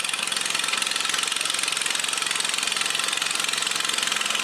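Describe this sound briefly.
Garden pulling tractor's engine running hard under load as it drags the weight sled down the track, a loud, steady engine sound with no let-up.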